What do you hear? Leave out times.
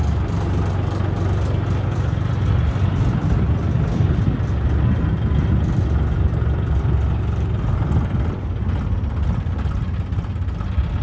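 John Deere 5310 tractor's three-cylinder diesel engine running steadily as the tractor drives about.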